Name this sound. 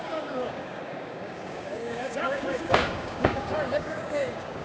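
impact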